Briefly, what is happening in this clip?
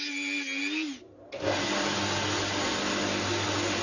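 Light clicks and taps as a small metal piece is handled.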